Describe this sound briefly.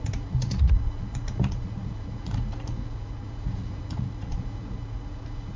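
Computer keyboard keys and mouse buttons clicked at irregular intervals.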